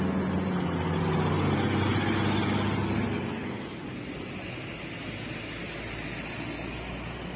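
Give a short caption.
Diesel engines running steadily with a low drone; the pitch and level shift a few times. The engines are the trucks at the paving job and the small single-cylinder diesel that drives the asphalt sprayer's pump.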